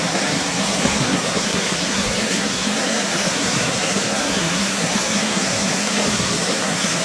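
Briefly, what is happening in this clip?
Small creek's water running steadily.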